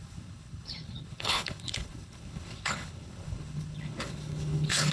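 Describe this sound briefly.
Light clanks and knocks of an aluminium step stool being handled beside a horse.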